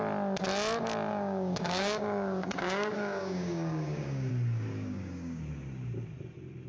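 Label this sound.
car engine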